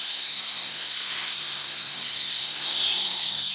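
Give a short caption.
Electric rotary car polisher running steadily with a high, slightly wavering whine as its buffing pad works the dull paint of a car door.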